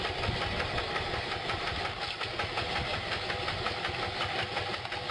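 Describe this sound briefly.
Yanmar two-wheel hand tractor's single-cylinder diesel engine running steadily, its firing pulses coming as a rapid even beat.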